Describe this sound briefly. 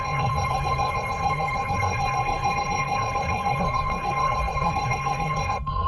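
NOAA Weather Radio receiver sounding a severe thunderstorm warning alert: the steady 1050 Hz warning alert tone plays throughout.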